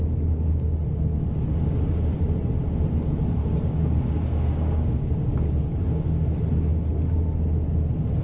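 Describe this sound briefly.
Cabin noise of a de Havilland Canada Dash 8-100's turboprop engines and propellers, a loud steady low drone on short final.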